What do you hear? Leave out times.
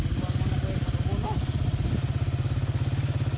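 Small motorcycle engine running steadily while riding along a farm road.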